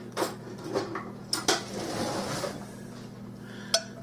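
Metal spoon clinking against a glass bowl: a handful of separate sharp clinks and knocks, the strongest right at the start, about one and a half seconds in, and just before the end.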